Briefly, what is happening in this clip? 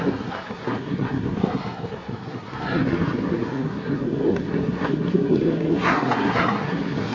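Wind rushing over a handheld camera's microphone while skiing downhill, mixed with the hiss and scrape of skis sliding over packed, groomed snow.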